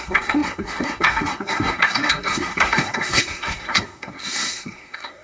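Antique Imperial Super Diesel hit-and-miss engine being turned over by hand at the flywheel: an even clatter of knocks from the engine's moving parts, about three to four a second, that stops about three and a half seconds in. A short hiss follows about a second later.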